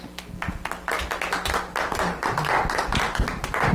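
A small group applauding: scattered, irregular hand claps that thicken about a second in and carry on through the rest.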